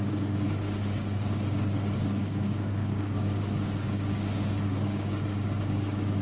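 Cobbler's shoe finishing machine running with a steady, loud motor hum while a shoe is buffed against its spinning polishing wheels.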